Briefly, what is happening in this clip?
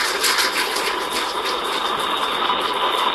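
A crowd cheering and applauding.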